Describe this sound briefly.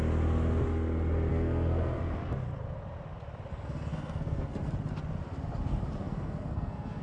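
A vehicle's engine accelerating as it pulls away.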